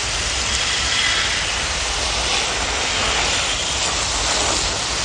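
Garden hose nozzle spraying a fine mist of water over freshly planted soil, a steady soft hiss like light rain.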